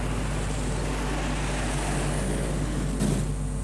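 Road traffic going by, cars and motorcycles, heard as a steady wash of engine and tyre noise, with one brief louder swish of a passing vehicle about three seconds in.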